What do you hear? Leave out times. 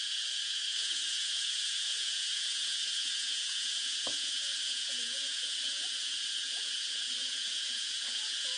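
Steady chorus of insects, an even high-pitched buzz that does not let up, with faint wavering sounds underneath.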